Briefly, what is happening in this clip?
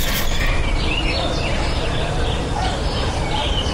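Birds chirping in short calls over low background noise.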